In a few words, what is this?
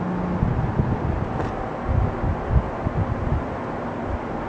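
camera handling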